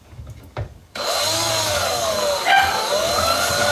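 Cordless drill/driver starting about a second in and running steadily on a hinge screw, its motor whine sagging in pitch and then recovering; it is set to reverse, so the screw backs out instead of driving in. A dog barks once, briefly, partway through.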